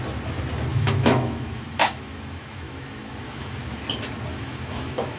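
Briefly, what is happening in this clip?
Screwdriver working on the screws of an arc welding machine's metal casing, with small metallic clicks and clinks of the tool and screws.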